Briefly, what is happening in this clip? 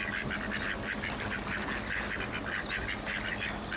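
A group of ducks quacking.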